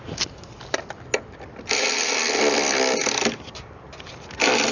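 Cordless electric ratchet running in two bursts, about a second and a half and then about half a second, spinning down the nut on a car battery terminal clamp. A few light metal clicks come before the first burst.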